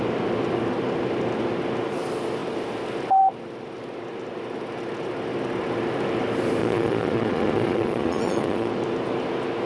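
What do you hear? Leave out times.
Steady road and engine noise inside the cabin of a car at highway speed.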